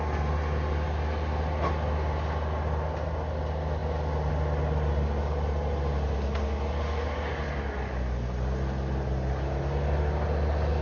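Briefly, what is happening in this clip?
Diesel engine of heavy earthmoving equipment running steadily and loudly while clearing trees.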